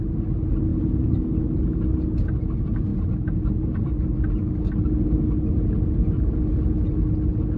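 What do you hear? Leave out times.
Peterbilt 389 semi truck on the move: its diesel engine drones steadily under a low road rumble.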